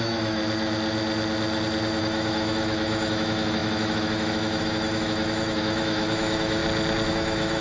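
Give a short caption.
Tricopter's brushless motors and propellers, heard from its onboard camera: a steady whine of several tones over a rush of wind.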